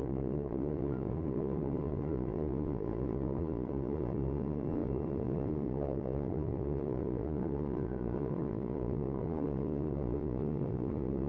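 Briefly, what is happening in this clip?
Kintetsu 1031 series electric train running steadily between stations, heard from inside the car: a constant rumble of wheels on rail and running gear.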